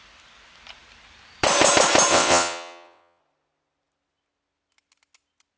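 A rapid string of about six pistol shots fired in roughly one second, each with a short ringing echo. This is a speed-shooting run of the kind used in a Bill Drill.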